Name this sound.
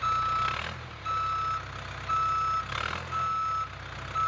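backhoe loader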